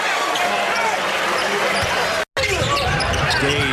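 Arena sound of a college basketball game: crowd voices and shouts with court noise, broken by a sudden short dropout about two and a half seconds in, after which play resumes with the ball being dribbled.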